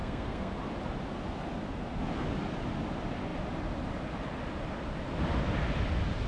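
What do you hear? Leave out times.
Ocean surf breaking and washing up the beach, with wind buffeting the microphone as a low rumble.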